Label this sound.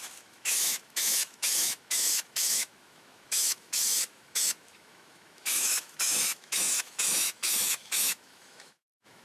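spray paint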